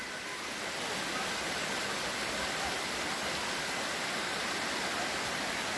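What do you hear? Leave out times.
Water of a tall mountain waterfall, about 90 metres high, pouring and cascading over rocks: a steady, even rushing hiss.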